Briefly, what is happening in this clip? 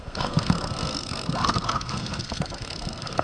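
Fishing reel being cranked steadily, its gears ticking and whirring, as a hooked bigfin reef squid is reeled in.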